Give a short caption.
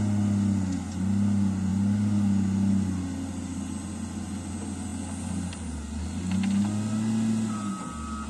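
Caterpillar 950 wheel loader's diesel engine running and revving up and down as the machine works.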